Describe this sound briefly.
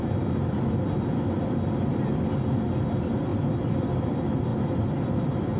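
Airbus A321's jet engines at climb power heard from inside the cabin: a loud, steady roar that doesn't change.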